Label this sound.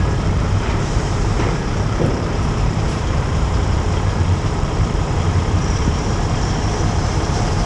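truck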